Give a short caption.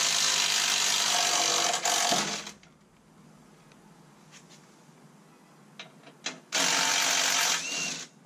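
Cordless impact driver with a T55 Torx socket hammering bumper bolts loose and backing them out.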